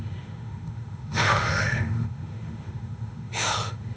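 A man breathing hard with the strain of bench dips: two forceful breaths, a longer one about one and a half seconds in and a shorter one near the end, over a steady low hum.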